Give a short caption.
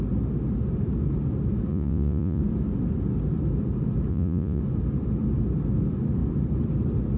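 Steady low rumble inside the cabin of an Airbus A321-231 airliner: the jet engines and the airflow over the fuselage, even and unbroken throughout.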